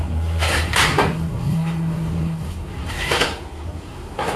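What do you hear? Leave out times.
Household clatter.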